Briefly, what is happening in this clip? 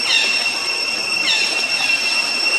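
Forest ambience: a steady high-pitched insect drone.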